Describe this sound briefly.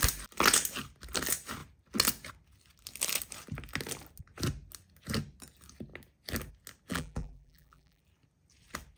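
Slime being squeezed and pressed by hand, making rapid sharp crackles and pops.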